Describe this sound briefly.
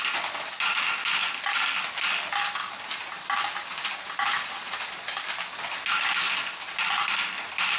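Small plastic LEGO balls clattering and clicking through the motor-driven pump of a LEGO Great Ball Contraption, a dense, irregular rattle that swells louder at times.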